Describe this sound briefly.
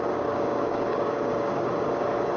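Air conditioner and fan running together: a steady hum with a constant mid-pitched tone.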